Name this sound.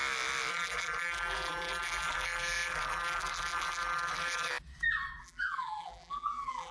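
hair clipper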